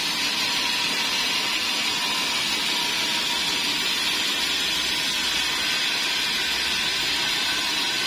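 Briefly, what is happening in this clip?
Sawmill band saw cutting lengthwise through a large pine log: a steady, loud hiss of the blade in the wood over the machine's running.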